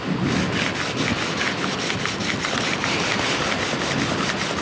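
Steel edge of a card scraper rubbed back and forth on a 1000-grit diamond sharpening stone wet with honing fluid, in a run of short, quick, even strokes. This is the edge being polished smooth, flat and square before it is burnished.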